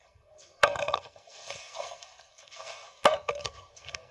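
A potato-chip tube being flipped and landing on a table top: a sharp knock about a second in, a rustle, then another sharp knock with a few small rattling ticks after it.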